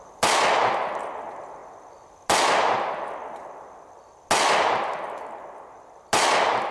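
Dan Wesson ECO compact 1911 pistol in .45 ACP firing 230-grain FMJ rounds, four shots about two seconds apart. Each shot is sharp and loud and trails off over about two seconds.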